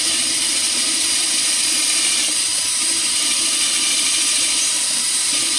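Cordless drill running steadily at full speed, boring a bolt hole into the camper's side wall to mount a TV bracket.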